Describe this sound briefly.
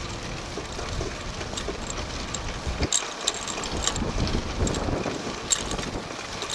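Wind buffeting the microphone on a moving bicycle, in uneven gusts, over tyre noise on the pavement and scattered clicks and rattles from the bike.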